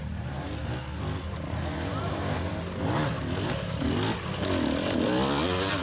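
Dirt bike engine blipping the throttle in short rising-and-falling revs as it picks its way over a rock bed, loudest about four and a half seconds in as the bike passes close, over a steady low engine hum.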